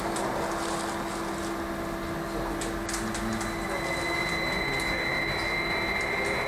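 Trolleybus cabin on the move: a steady electric drive hum over road rumble and light rattles, joined about three and a half seconds in by a high whine from the electric drive.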